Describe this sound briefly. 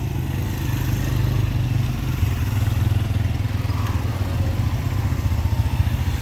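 A motorcycle engine running steadily under a rushing noise.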